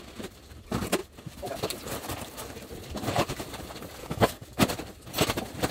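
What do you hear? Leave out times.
Scattered knocks, scrapes and footsteps on a wooden floor as a large cardboard-wrapped dining table is handled and shifted, coming irregularly, fairly faint.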